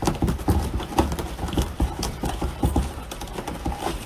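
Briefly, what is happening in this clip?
Irregular light clicks, taps and rustling of hands handling and rolling stiff deco mesh on a cutting mat.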